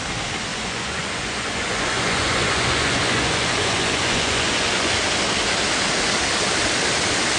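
Waterfall rushing steadily, water pouring over a rock ledge in thin curtains and splashing onto the rocks below, running high with more water than usual. The rushing grows louder about one and a half seconds in and then holds steady.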